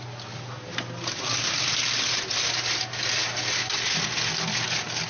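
Dry leaf litter crackling and rustling in irregular bursts with sharp crinkles, starting about a second in and dying away near the end.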